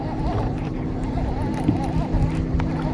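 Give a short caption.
Low, steady electric hum of a bow-mounted trolling motor pushing a bass boat.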